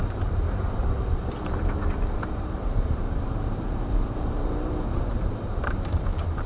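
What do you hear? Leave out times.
Renault Clio 1.9 D's diesel engine under hard acceleration, heard from inside the cabin, its pitch rising again and again as it climbs through the revs and gear changes.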